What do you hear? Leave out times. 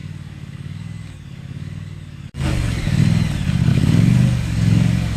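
Triumph Street Scrambler's 900cc parallel-twin engine as the bike is ridden slowly along a rough track, the engine note rising and falling with the throttle.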